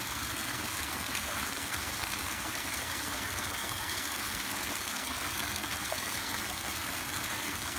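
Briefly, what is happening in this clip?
Small waterfall pouring into a shallow pool, a steady splashing rush of water.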